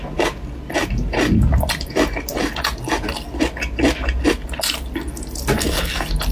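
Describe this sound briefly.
Close-up mouth sounds of eating: biting into and chewing a braised chicken drumstick, with many irregular smacks and clicks.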